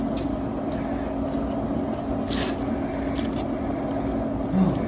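A steady low hum with a few faint, short clicks and crackles from ice cubes shifting around a thermometer held in a cooler of ice water.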